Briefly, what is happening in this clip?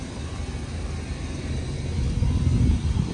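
Car engine running close by.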